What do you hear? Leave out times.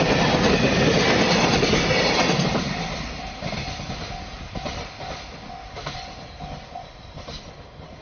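Container freight train passing close by at speed.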